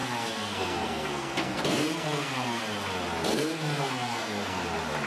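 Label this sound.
dirt bike engine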